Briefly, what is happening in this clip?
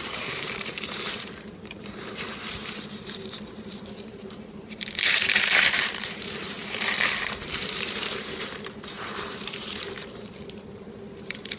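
Dry rolled soap curls crunching and crumbling as a hand squeezes bunches of them.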